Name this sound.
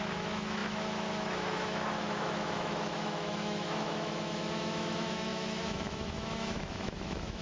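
drone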